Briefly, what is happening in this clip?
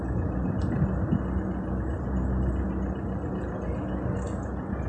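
Steady low background rumble with a faint hum running through it.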